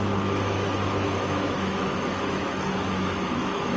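Room tone: a steady low mechanical hum with a hiss over it, unchanging throughout.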